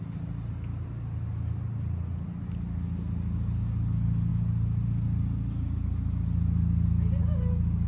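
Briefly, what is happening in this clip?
Low mechanical drone of several steady, deep tones, like an engine or large machine running nearby.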